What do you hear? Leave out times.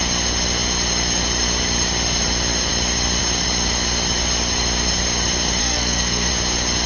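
Steady electrical hum and hiss on a light aircraft's radio/intercom audio feed, a whine of many even tones that does not change, with no transmission on the frequency.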